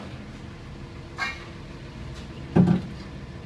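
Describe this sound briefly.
Irregular knocks and clunks from parts being handled inside a stripped-out car cockpit, about ten in all.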